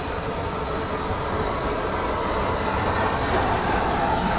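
Steam-hauled heritage train running on the line, a steady rumble and hiss that grows gradually louder.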